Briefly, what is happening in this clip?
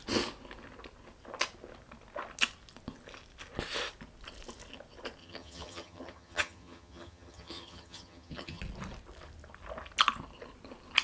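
Close-miked eating sounds: a person chewing with wet mouth clicks and smacks, broken by irregular sharper bites.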